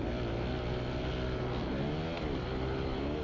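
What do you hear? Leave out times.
Kawasaki KLX110's small air-cooled four-stroke single-cylinder engine being ridden hard on a dirt track, revving up and dropping back over and over as the throttle opens and closes and the gears change.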